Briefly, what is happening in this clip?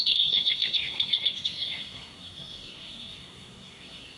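A songbird singing.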